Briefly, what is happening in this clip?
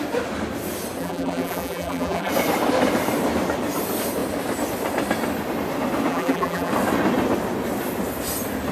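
Freight train of tank cars, covered hoppers and boxcars rolling past close by: steel wheels clicking over the rail joints over a steady rolling rumble that swells and eases as the cars go by.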